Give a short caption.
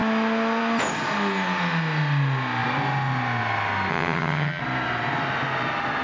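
Dodge Caliber SRT-4's turbocharged 2.4-litre four-cylinder on a chassis dyno.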